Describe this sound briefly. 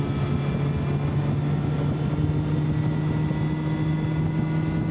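Motorcycle engine running at steady road speed, its note rising gradually, under heavy wind rush on the microphone.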